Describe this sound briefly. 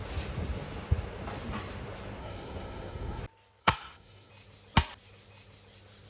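Hammer blows on a metal punch held against the steel flywheel hub nut of a Kubota RT140 single-cylinder diesel, to work the nut loose.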